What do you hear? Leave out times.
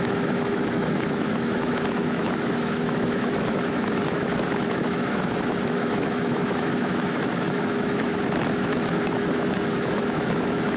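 Cessna 150's Continental O-200 four-cylinder engine and propeller running steadily in flight, heard inside the cabin as a constant drone with a steady hum over the rush of air.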